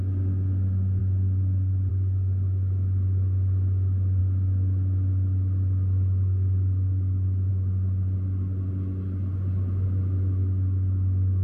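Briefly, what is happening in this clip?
Steady, loud drone of a de Havilland Canada Twin Otter floatplane's turboprop engines and propellers in the climb, heard from inside the cabin: a deep, even hum with a ladder of higher tones above it.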